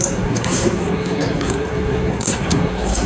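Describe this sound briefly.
Raw shrimp being peeled by hand.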